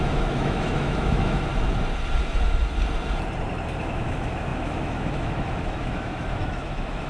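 Heavy diesel engine of a mobile crane running steadily, a continuous low rumble.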